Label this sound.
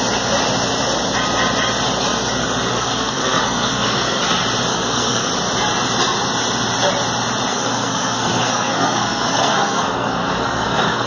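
welding arc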